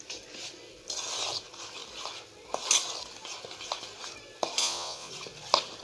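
Metal spoon stirring powdered sugar and oil in a stainless steel bowl: gritty scraping against the bowl, with a few sharp clinks where the spoon strikes the side, the loudest near the end.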